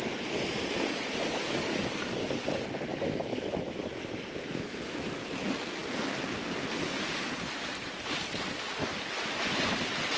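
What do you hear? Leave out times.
Wind buffeting the microphone over the rush of waves along the hull of a sailing yacht under way, a steady noisy rush with no distinct events.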